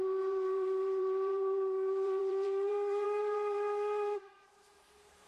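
Steam whistle of DR class 52 locomotive 52 8141-5 sounding one long blast of about four and a half seconds, its pitch stepping up slightly about two and a half seconds in before it cuts off sharply. It is a warning blast as the locomotive approaches a level crossing.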